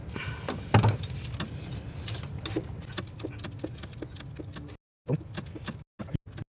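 Irregular metallic clicks and clinks of a socket wrench and sockets working on the alternator's mounting bolts, over a low steady hum. The sound drops out to nothing in several short gaps near the end.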